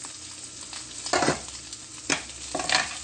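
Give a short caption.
Food frying in a hot pan: a steady sizzle with irregular crackles and pops.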